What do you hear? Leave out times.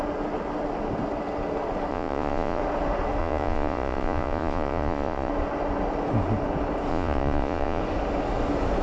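Wind rushing over the microphone and tyre rumble on asphalt from an Engwe Engine Pro electric bike coasting downhill at about 16 mph, unbraked, with its motor in energy-recovery mode charging the battery. A faint steady hum runs under the noise.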